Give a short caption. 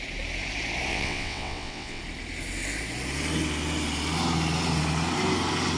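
A diesel 4x4's engine running and revving under load as it drives over muddy grass on street tyres, its revs rising and falling.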